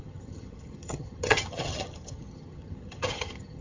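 Small metal jewelry pieces clinking and jingling against each other and the table as they are handled and set down: a cluster of light clinks about a second in, and a shorter one a little after three seconds.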